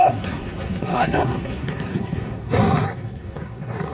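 Short, loud shouted calls from a voice, rising and falling in pitch: one right at the start and a pair about a second in, over steady outdoor background noise. A brief rush of noise follows near three seconds in.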